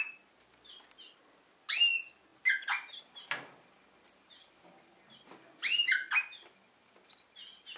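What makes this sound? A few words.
canary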